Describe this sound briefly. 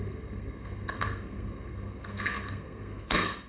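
Small stationery items and their cardboard and plastic packaging handled close up: a scatter of light clicks, taps and rustles.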